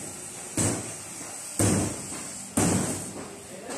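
Heavy blows, one roughly every second, each striking suddenly and then echoing away.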